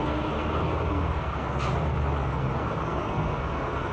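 Diesel engine of a semi-truck rumbling as it comes along the road, with a short hiss of air about one and a half seconds in. A held tone fades out about a second in.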